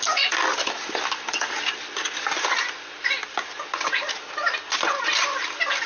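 Cardboard being handled: a slit-open shipping carton pulled apart and a plain cardboard box inside lifted out and turned over, making irregular scraping, rustling and tapping, loudest about half a second in.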